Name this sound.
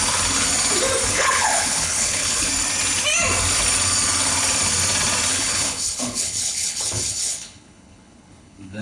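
robot servo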